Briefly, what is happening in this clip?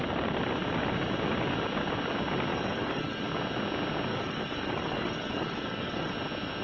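Align T-Rex 600 ESP electric R/C helicopter heard from its own camera.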